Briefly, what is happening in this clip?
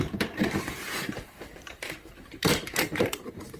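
Latches of the frame around an LG LCD TV panel being unclipped by hand: a string of irregular sharp clicks and snaps as the frame is worked free.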